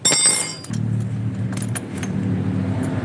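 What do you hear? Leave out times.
Yamaha RX-King two-stroke single-cylinder engine starting after a brief metallic clatter.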